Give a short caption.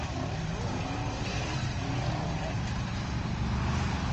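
Several V8 demolition-derby cars revving hard, their engine notes rising and falling over one another, with tyres spinning in the mud. Crowd voices can be heard behind them.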